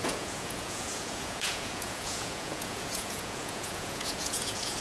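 Paper petals being curled around a bamboo skewer: faint rustling and scraping of card stock, with one sharp click about one and a half seconds in.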